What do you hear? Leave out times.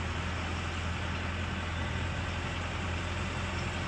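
A pickup truck's engine and road noise, heard from inside the cab while driving at a steady speed: a steady low engine drone with an even hiss over it.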